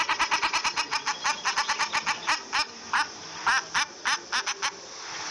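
Common shelduck calling: a fast cackling run of short rising notes, about seven a second, that thins into spaced groups and stops near the end, over a steady hiss.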